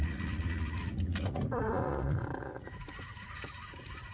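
A fishing reel being cranked with a rough grinding, a reel in need of grease or oil. A low rumble fades out after about a second and a half, and a harsher, pitched stretch of the reel's noise comes about two seconds in.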